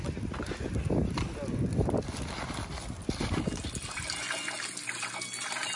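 Indistinct voices over a low rumble, then, after a sudden change about four and a half seconds in, a kitchen tap running into a steel sink over raw chicken.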